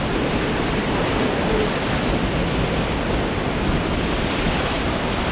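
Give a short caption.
Waves and surf washing at a rough ocean inlet, a steady rushing noise, with wind buffeting the microphone.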